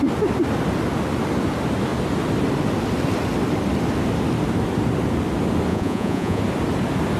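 Ocean surf breaking and washing up the beach, an even rush of noise throughout. Two short voice-like sounds stand out about half a second to half a second in.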